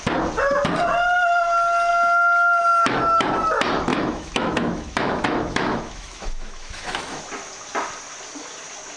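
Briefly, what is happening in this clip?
Hammer blows nailing wooden boards, in quick irregular runs of strikes.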